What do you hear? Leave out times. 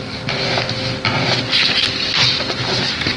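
Sheet of printed paper rustling and crinkling as hands fold and crease it against a table, in quick irregular scratches and crackles.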